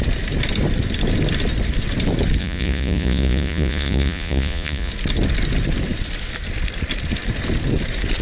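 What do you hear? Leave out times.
Urban Terrain mountain bike rolling over a rough dirt-and-gravel track: a steady low rumble and rattle from the tyres and frame, with wind on the handlebar camera's microphone.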